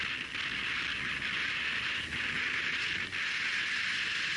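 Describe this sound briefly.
Steady wind rush buffeting a camera microphone on a moving motorcycle, a loud even hiss, with the bike's engine and road noise faint underneath.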